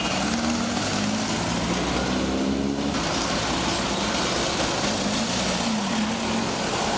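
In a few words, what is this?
jeep convoy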